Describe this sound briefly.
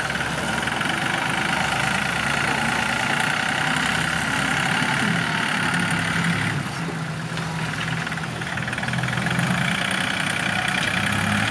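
Yanmar EF393T tractor's diesel engine running steadily under load while its front blade pushes soil.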